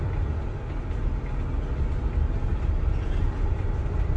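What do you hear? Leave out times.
Cabin noise inside a moving MAN NL323F city bus.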